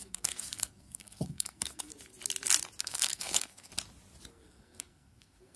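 Foil trading-card pack being cut open with scissors, the wrapper crinkling and tearing as it is pulled apart: a run of crackles, loudest about two and a half to three and a half seconds in, then quieter as the cards are handled.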